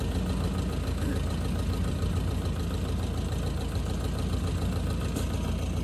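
Rice combine harvester's diesel engine running steadily, a constant low drone with no change in pace.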